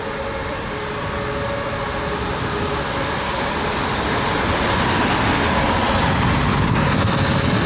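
Road traffic: a vehicle approaching, its engine and tyre noise growing steadily louder over several seconds.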